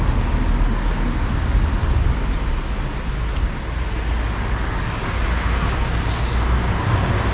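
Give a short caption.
Road traffic.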